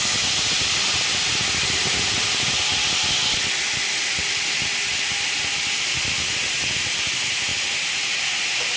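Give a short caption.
Multi-blade granite block cutting machine sawing stone under water spray: a loud, steady hiss of the diamond blades grinding through granite and the cooling water.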